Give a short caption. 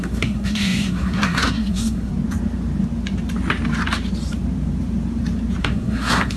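Pages of a spiral-bound paper parts book being turned and brushed by hand: about half a dozen brief, soft papery swishes and rustles, over a faint steady low hum.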